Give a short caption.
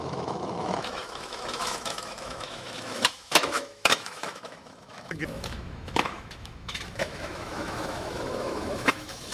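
Skateboard wheels rolling on asphalt and concrete, with sharp cracks of the board popping and landing several times.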